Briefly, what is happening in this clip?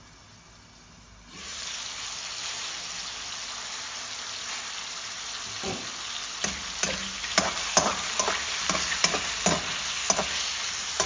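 Chicken pieces frying in a metal pan: a faint hiss under a glass lid.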